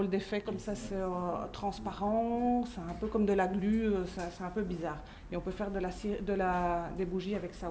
Court-St.-Étienne, Belgique - candle manufacturer
Children are recording a candle manufacturer. This place is a workshop where big candles are made and sold. Children are 6-8 years old.
Court-St.-Étienne, Belgium, 24 May 2015